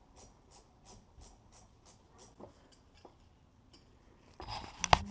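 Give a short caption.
Hand tools working on the engine.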